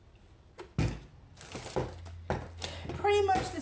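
Plastic-and-aluminium rotary paper trimmer being handled and set aside: one sharp knock about a second in, then a brief rustle and a few lighter clicks. A woman starts speaking near the end.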